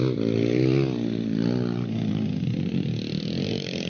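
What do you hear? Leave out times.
Trail motorcycle engine revving, its pitch rising and falling with the throttle as it climbs.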